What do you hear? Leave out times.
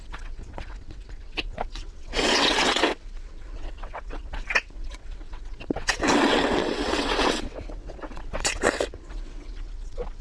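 Close-miked slurping of noodles from a spicy broth.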